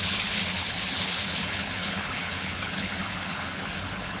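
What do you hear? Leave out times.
Veal roast sizzling and crackling in hot olive oil in a frying pan.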